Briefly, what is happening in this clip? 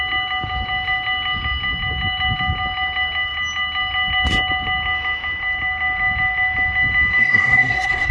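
A level crossing warning bell rings rapidly.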